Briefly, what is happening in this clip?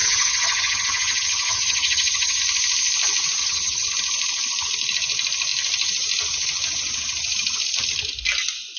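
HighTex ASM911 heavy-duty programmable pattern sewing machine running a sewing cycle through heavy webbing, rapid stitching under a steady hiss of air from its needle cooler.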